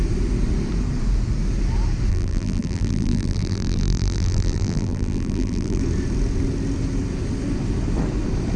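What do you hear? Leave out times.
Wind rushing over the camera's microphone with a small motorcycle engine running steadily at road speed, a low rumble throughout.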